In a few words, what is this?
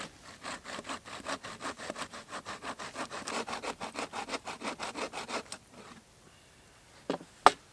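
bucksaw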